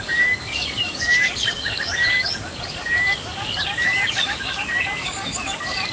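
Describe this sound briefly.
A chorus of small birds chirping and singing, several voices overlapping.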